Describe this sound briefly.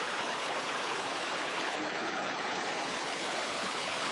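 Waterfall pouring into a rocky pool: a steady, loud rush of falling water.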